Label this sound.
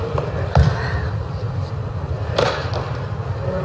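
knocks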